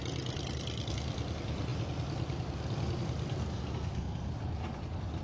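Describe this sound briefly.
Vintage hot rod's engine running steadily while driving at speed across sand, heard from on board under a constant rush of wind and tyre noise.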